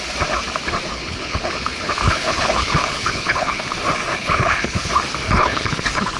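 Wind and breaking surf make a steady rushing hiss, over which come irregular soft thuds of footsteps in sand and knocks of the camera being jostled as its wearer walks. The sound cuts off suddenly near the end.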